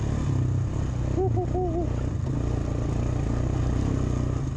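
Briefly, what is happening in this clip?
Honda Recon 250 ATV's single-cylinder engine running steadily at trail speed over rocks.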